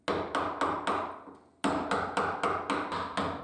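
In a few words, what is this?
carving mallet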